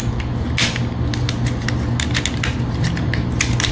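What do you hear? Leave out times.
Hard plastic parts and joints of a Transformers Nemesis Primal action figure clicking as they are moved into gorilla mode by hand: scattered small clicks.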